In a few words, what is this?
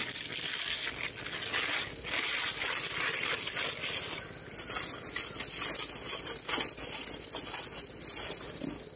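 insect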